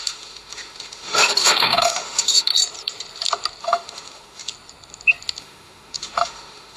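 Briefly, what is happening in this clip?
Bullfinches and a great tit hopping and pecking in a tray of sunflower seeds: irregular bursts of crackling and clicking as the seeds and husks shift and are cracked, with quieter gaps between.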